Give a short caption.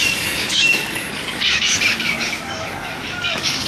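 Small birds chirping in short bouts, several times over, over faint outdoor background noise.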